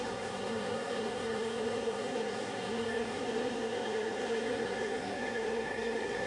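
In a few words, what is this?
electric motor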